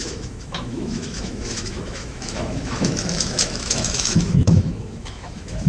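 GAN356X 3x3 speedcube being turned fast, its plastic layers clicking and clacking in quick runs. There is a loud thump about three-quarters of the way in and another near the end.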